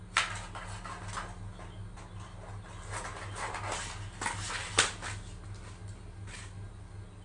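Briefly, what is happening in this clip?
Embossed aluminium foil sheet crinkling and rustling in irregular bursts as it is handled and cut with scissors, with a steady low hum underneath.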